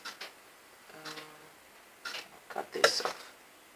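Handling of a string-tied bundle of dyed paper: a few short, sharp clicks and crackles, with the loudest cluster about three seconds in.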